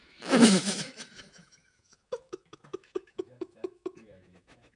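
Laughter: a loud burst about half a second in, then a run of short pulsing laughs, about five a second, between two and four seconds in.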